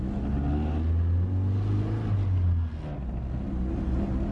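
A manual Honda minivan's engine pulls under acceleration, heard from inside the cabin, its note rising steadily. Just before three seconds in it drops suddenly as the driver shifts up, then carries on at a lower pitch.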